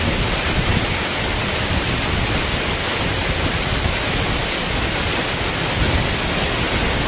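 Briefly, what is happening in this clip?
Small waterfall pouring down a rock face and splashing onto the rocks below, a steady, even rush of falling water.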